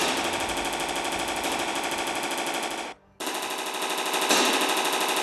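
Automatic gunfire in two long, rapid bursts, with a brief break about three seconds in.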